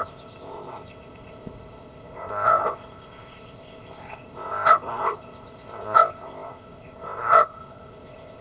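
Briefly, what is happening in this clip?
Canada geese honking.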